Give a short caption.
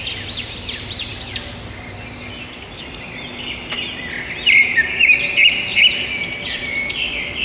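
Small birds chirping.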